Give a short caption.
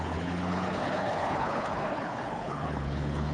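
Domestic ducks, white Pekins among them, quacking at close range, with a low rumble coming and going beneath.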